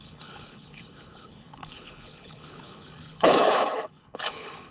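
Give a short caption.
Laser tag blasters firing during a game: scattered sharp clicks.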